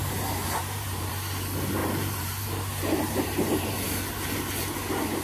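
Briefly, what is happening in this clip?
Self-service car-wash pressure washer running.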